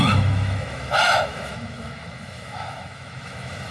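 A man's breathing: two short gasps about a second apart, from a boxer knocked down on the canvas and catching his breath.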